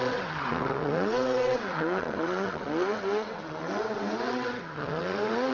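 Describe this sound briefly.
Drift trike's 600cc two-stroke Polaris snowmobile engine revving hard.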